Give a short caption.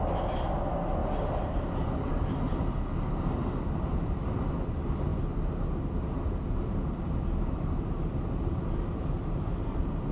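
Tokyo Metro 2000-series subway train running, heard from inside the car.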